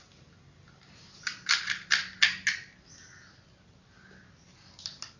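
Crisp, hollow fried puris crackling: one is lifted from the pile and its thin shell cracked open with a thumb, a quick run of sharp cracks with two more near the end.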